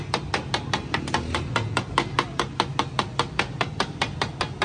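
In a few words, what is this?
spatula on griddle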